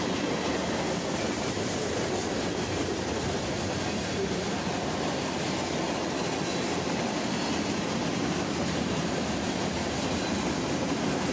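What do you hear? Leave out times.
CSX freight train passing close by.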